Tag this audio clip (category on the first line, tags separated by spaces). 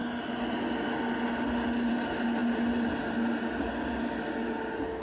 Sound effects > Vehicles
sunny tampere tram